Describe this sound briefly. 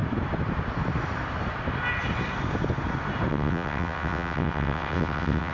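Steady low rumble of heavy demolition machinery, a crane working a clamshell bucket into a concrete office building.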